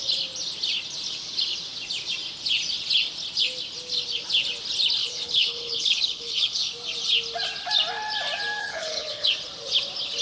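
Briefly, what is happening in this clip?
Dawn countryside ambience: dense, continuous high chirping of many small birds.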